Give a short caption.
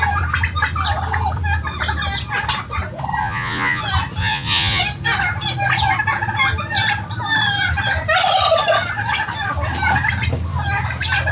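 Domestic turkeys calling continuously, a dense run of clucking and chattering calls.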